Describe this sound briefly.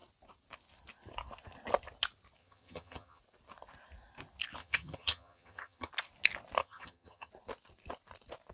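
Close-miked crunching and chewing as crispy fried chicken is bitten: many sharp crackly crunches with quieter chewing between them.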